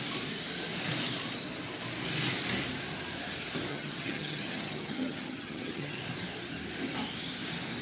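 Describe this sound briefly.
Trans Am-class slot cars racing on a multi-lane track.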